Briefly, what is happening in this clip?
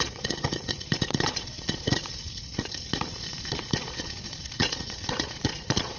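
Corn kernels popping in hot oil in a pot over campfire embers.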